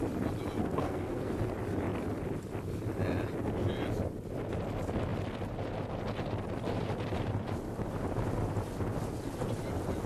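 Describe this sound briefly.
Steady wind noise buffeting the microphone over water rushing along the hull of a Catalina 320 sailing yacht under sail.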